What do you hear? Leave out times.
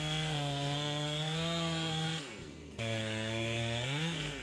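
Gas chainsaw engine running at high revs while cutting into a pine trunk. Its pitch sags and recovers several times as the chain loads up in the wood.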